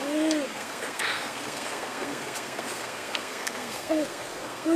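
Several short hummed "mmm" sounds of enjoyment from a boy eating, each rising and falling in pitch, the clearest near the start and at the end, over the steady rush of a stream.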